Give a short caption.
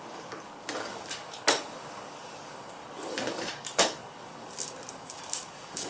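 Hand roller being worked back and forth over a Filon fiberglass sheet to press it onto contact cement, with irregular sharp clicks and knocks over a steady hiss.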